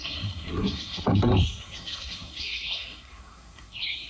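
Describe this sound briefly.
Songbirds chirping and trilling again and again over a faint outdoor background.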